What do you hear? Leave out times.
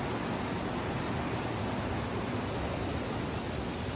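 A muddy river in flood rushing past: a steady, even rush of fast water, the river overflowing its banks after record rain.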